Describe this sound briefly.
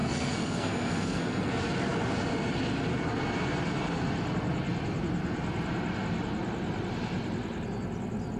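Airbus A320-200 airliner's jet engines at take-off thrust as it climbs out overhead.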